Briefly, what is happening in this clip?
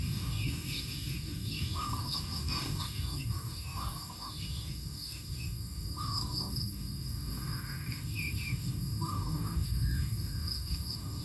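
Rural field ambience: insects keep up a steady, high, thin drone.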